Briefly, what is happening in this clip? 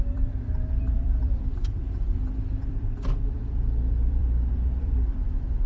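Car driving on a wet road, heard from inside the cabin: a steady low rumble of engine and tyres.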